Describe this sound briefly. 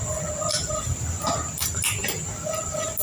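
People eating fried street food such as fish balls and kikiam: chewing and wet mouth smacks, with irregular sharp clicks of forks and sips from a glass.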